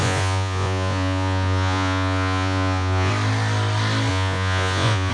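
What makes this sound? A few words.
car engine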